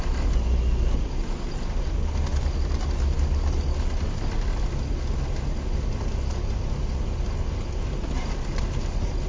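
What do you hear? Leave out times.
Engine and road noise of a Pontiac Trans Am–based KITT replica heard from inside the cabin while driving, steady throughout, with a few brief faint high squeaks now and then. The fan belt is making an abnormal noise.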